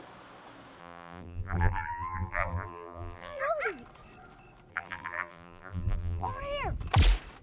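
A pack of coyotes howling and yipping, several wavering calls rising and falling, starting about one and a half seconds in over an even ticking in the background. A loud sharp burst near the end.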